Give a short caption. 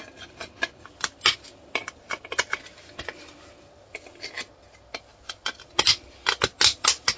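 Scrap plugs and sockets being taken apart by hand with pliers: irregular clicks, snaps and clinks of small brass pieces and plastic parts against a metal bench, in clusters with short pauses between.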